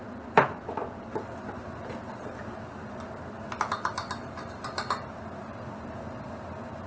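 Seasoning bottles and a small stainless-steel bowl being handled on a kitchen counter: a sharp clack a little under half a second in, a few lighter knocks, then a quick run of small clicks around the middle as a sweet sake bottle is opened, over a steady background hum.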